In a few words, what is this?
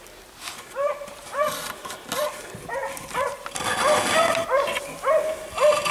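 beagle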